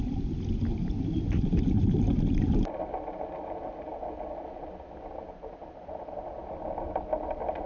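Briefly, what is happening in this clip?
Underwater sound picked up by the diving camera: a loud, low, noisy wash of moving water.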